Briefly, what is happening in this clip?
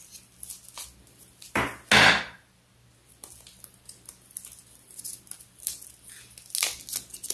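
Paper sweet wrappers of strawberry Chewits being torn open and crinkled by hand. The sound comes in short bursts of tearing and rustling.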